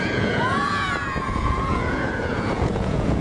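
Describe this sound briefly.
Roller coaster train running along its track with a steady rumble of wheels and wind.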